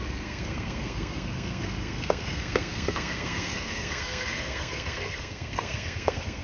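A long metal ladle stirring a thick pea curry in a large aluminium pot, with a few sharp clinks against the pot, two about halfway through and two near the end, over a steady low rumble.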